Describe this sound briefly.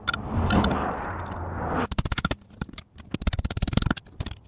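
Hand hammer striking red-hot coil-spring steel on an anvil in rapid runs of blows with short pauses.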